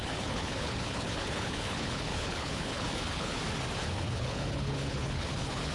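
Steady roar of the Iguazu waterfalls and the churning river, a loud even rush of water. A low hum swells briefly about four seconds in.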